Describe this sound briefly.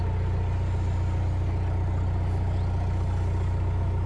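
Narrowboat's inboard engine running steadily under way, a low even beat.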